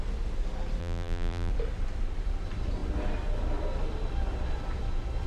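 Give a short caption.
Car ferry's engines running on board in a steady low drone.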